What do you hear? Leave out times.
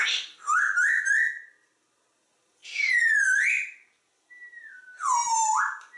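African grey parrot whistling and calling. It gives a harsh opening call, three quick rising whistles, two swooping calls.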